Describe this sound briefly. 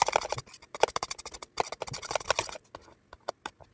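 Spatula scraping and stirring thick sandwich spread around a plastic tub, in bouts of quick strokes with short pauses between them.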